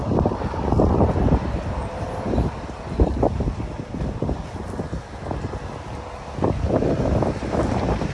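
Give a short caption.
Wind buffeting a phone's microphone, with road traffic passing.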